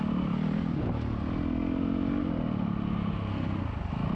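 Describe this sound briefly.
Dirt bike engine heard from on the bike while riding a rough trail.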